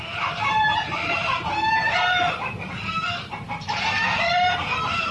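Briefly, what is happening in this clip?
Chickens clucking, many short calls one after another.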